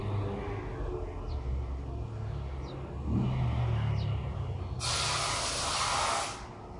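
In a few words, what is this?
hiss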